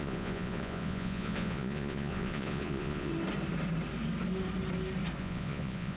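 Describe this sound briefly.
Steam locomotive moving slowly with its passenger carriages, steam hissing and wheels clicking over the rail joints, over a steady low hum.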